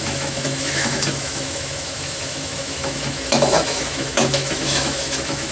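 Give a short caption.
A perforated metal spoon scraping and clinking against a steel kadai while stirring spice paste frying in oil, with a steady sizzle underneath. The clinks come irregularly in two busy stretches.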